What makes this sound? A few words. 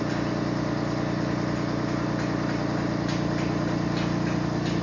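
crane engine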